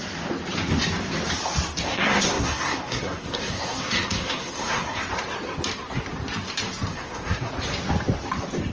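Rottweiler puppy panting and scuffling on a wooden floor, rubbing against a curtain, with many small taps and rustles. One louder thump comes about two seconds in.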